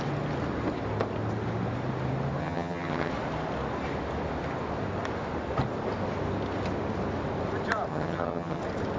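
Steady street traffic noise with a car engine running, under indistinct voices, with a few sharp clicks.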